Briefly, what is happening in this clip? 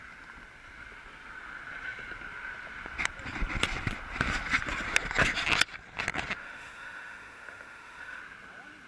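Handling noise from a hand-held action camera being moved.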